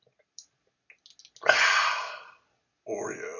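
A man's mouth clicks softly a few times, then he lets out a loud breathy sigh lasting under a second, and near the end starts a short voiced sound.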